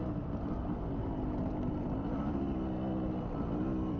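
Yamaha RX100's two-stroke single-cylinder engine running under way on a dirt track, its note rising and falling slightly, over a dense low rumble.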